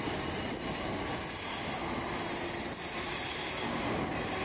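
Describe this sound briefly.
Class 455 electric multiple unit running along the platform as it gathers speed, its traction motors giving a whine that slowly rises in pitch over the rumble of wheels on rail.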